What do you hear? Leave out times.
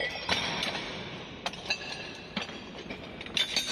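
Heavy steel face-shaped discs of Kadishman's 'Fallen Leaves' clanking and clinking against each other under footsteps, in irregular clusters of ringing metallic clangs that echo off the bare concrete walls.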